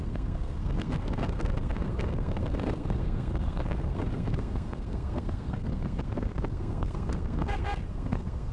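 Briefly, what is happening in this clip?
Wind buffeting the microphone of a moving motorbike, a steady low rumble.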